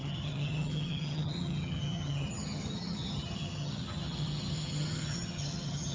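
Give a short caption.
Songbirds singing and chirping in short phrases throughout, over a steady low rumble.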